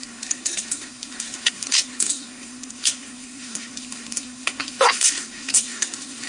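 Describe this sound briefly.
Brass fittings and plugs on a copper boiler being unscrewed and refitted.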